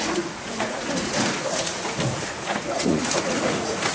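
Indistinct voices talking away from the microphone in a room, low and wavering, with scattered small clicks and knocks.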